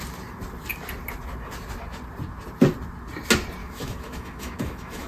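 Dog's paws knocking onto a plastic bowl used as a perch: two dull knocks about two and a half seconds in, the first the louder, among faint small clicks and rustles.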